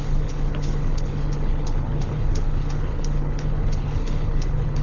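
Car engine idling at a standstill, with the turn-signal indicator ticking steadily, about three times a second.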